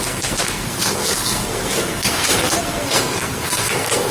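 Hands handling the cut end of a roll of seamless background paper, peeling off blue masking tape and rustling the paper: faint, irregular crackles and ticks.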